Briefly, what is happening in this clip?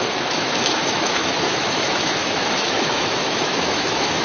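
Steady rain falling on roof tiles and leaves, an even hiss throughout.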